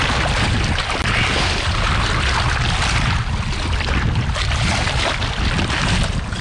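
Wind buffeting the microphone, a steady heavy rumble with a gusty hiss over it.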